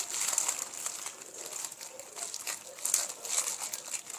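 Plastic roasting sleeve crinkling as its open end is gathered and twisted shut by hand, a run of irregular rustles and crackles.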